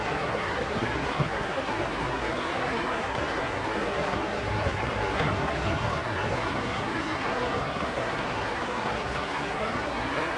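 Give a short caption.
Flowing water in a shallow stream: a steady, even rush.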